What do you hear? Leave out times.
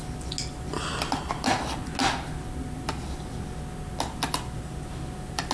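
Computer keyboard being typed on in irregular, scattered keystrokes.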